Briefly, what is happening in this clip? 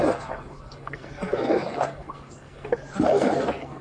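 Double-bladed kayak paddle strokes in the water.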